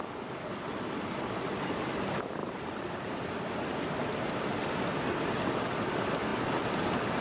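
Steady rushing of a flowing river, an even noise without breaks that grows slightly louder a few seconds in.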